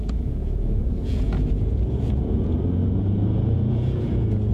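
2015 EcoBoost Mustang's turbocharged four-cylinder engine pulling hard under a launch, heard from inside the cabin, its pitch climbing as the revs rise. A few short clicks are heard along the way.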